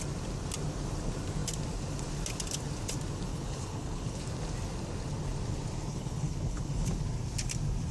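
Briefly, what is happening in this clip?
A car driving along a road, heard from inside the cabin: a steady low rumble of engine and tyres.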